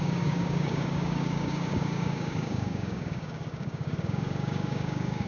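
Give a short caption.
Small motorcycle engine running steadily at cruising speed, a low hum with a faint whine above it, heard from the rider's position.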